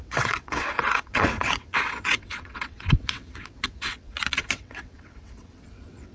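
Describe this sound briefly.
Scissors snipping through a paper-backed waterslide decal sheet, with the sheet crinkling and rustling as it is handled. The cutting comes in several bursts of sharp snips with quiet pauses between.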